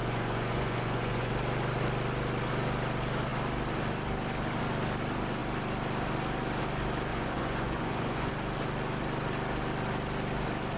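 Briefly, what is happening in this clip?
Small engine running steadily at an even speed.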